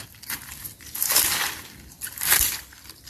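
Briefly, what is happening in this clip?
Scissors snipping through fleshy begonia stems, with leaves and stems rustling and crackling as they are handled.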